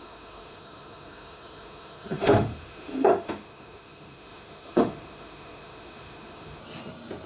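A few sharp knocks and thumps: a loud one about two seconds in, two more close behind, and another about four and a half seconds in.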